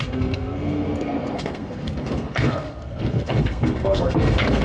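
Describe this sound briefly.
Steel cattle head catch and alley gates clanging and rattling as steers are caught and let through, with indistinct voices.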